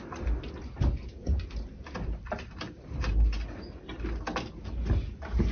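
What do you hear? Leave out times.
Irregular light clicks and taps over soft low thumps, as of hands handling things at close range.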